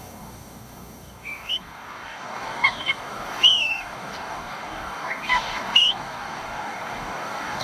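Bald eagle giving a scattering of short, high-pitched chirping calls, single or paired, some bending up or down in pitch, over a faint steady hiss of wind.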